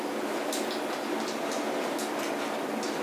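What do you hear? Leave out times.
Steady background noise, an even hiss with a few faint clicks, holding at a constant level with no words over it.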